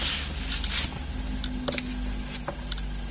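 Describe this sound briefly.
Hands rubbing brown packing tape down onto cardboard.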